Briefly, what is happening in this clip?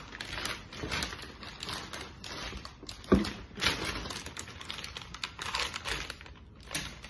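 Thin black plastic mailer bag crinkling and rustling as it is cut open with scissors and handled, with scattered snips and clicks.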